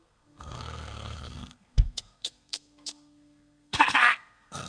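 A performer's voice making loud, raspy snores and snorts for a sleeping character. Between the snores come a low thump and a run of four or five sharp clicks.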